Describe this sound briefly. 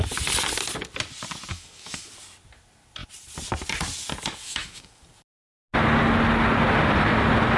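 Paper burger wrapper crinkling and rustling in bursts as it is unwrapped and handled, thinning to a few scattered small rustles.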